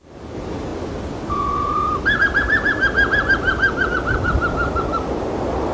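Night bird call over faint night ambience: one short steady whistle, then a quick warbling trill lasting about three seconds and falling slightly in pitch.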